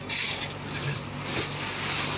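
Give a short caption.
Plastic packaging wrap rustling and crackling as it is pulled off a bag.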